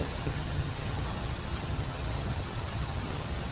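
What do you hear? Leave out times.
Ocean surf washing steadily, with wind blowing across the microphone.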